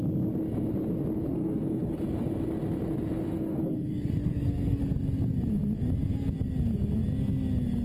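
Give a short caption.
BMW S 1000 RR's inline-four engine running hard at high speed, heard from on the bike.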